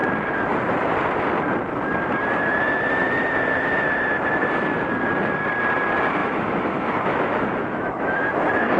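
Steady rush of airflow buffeting the action camera's microphone in paraglider flight, with a thin high whistle holding through the middle.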